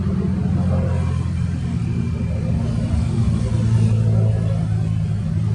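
A ship's engine running steadily and loud, with a deep, even hum and a noisy wash over it.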